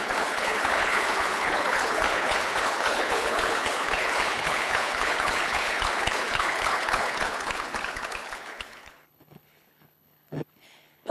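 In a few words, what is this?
applause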